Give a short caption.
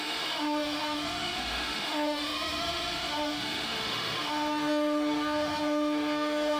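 Silver Ring Champion SR-1325 CNC router's spindle running as its bit carves a relief pattern into wood: a steady whine of several held tones over a rasping cutting noise.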